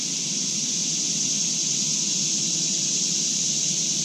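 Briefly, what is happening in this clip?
Steady high-pitched drone of a late-summer insect chorus, with a faint low whine that comes and goes underneath.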